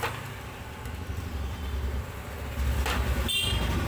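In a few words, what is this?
road traffic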